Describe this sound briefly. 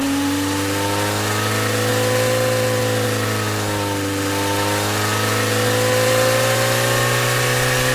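Car engine sound resynthesized from a car recording by the AudioMotors plugin in drive mode, played like a gas pedal.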